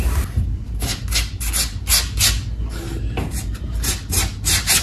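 Wood putty being rubbed into nail holes on a wooden surface: a quiet run of short, irregular scraping strokes, several a second.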